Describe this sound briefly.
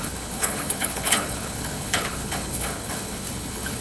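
Light, irregular clicks and taps.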